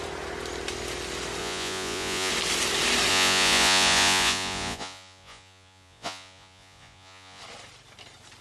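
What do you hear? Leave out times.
An engine running steadily.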